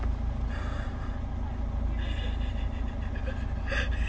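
A steady low rumble with faint, indistinct voices in the background.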